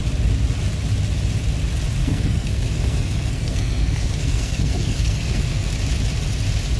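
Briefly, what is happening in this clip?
Car cabin noise while driving in heavy rain: a steady low rumble of the car and its tyres on the wet road, with the hiss of rain on the car.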